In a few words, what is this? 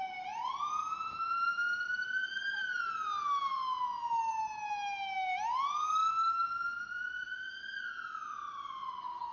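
siren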